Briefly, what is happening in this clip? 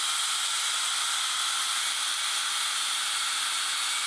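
Stihl MSA 220 C battery chainsaw with a tungsten-tipped chain cutting through a hard Moreton Bay Ash branch.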